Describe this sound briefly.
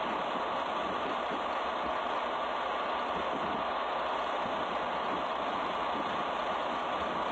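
An engine idling steadily and loudly, an even drone that does not change.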